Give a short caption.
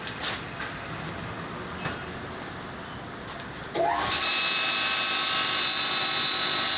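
CNC stone bridge saw cutting a stone slab with its water-cooled circular blade.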